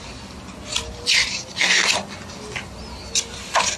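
Page of a paper picture book being turned by hand and laid flat: a few faint, short paper rustles and taps.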